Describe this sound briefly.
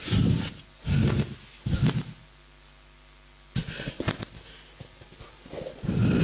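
A woman's heavy breaths and sighs, close to a handheld microphone, coming in several short swells with pauses between. A few sharp clicks or knocks fall among them.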